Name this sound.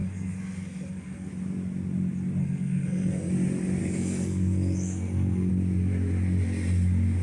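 engine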